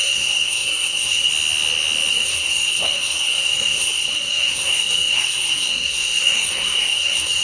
Zhonggua Rd., 桃米里, Taiwan - In the grass
In the grass, Frog Sound, Sound of insects, late at night
Zoom H2n MS+XY